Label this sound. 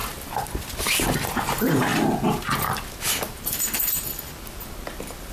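dog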